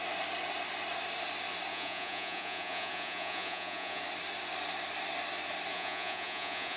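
Sanjoe 100K plasma cutter making a drag cut through metal: the loud, steady hiss of the plasma arc and air jet, starting suddenly right at the start and holding even throughout, with a steady low hum underneath.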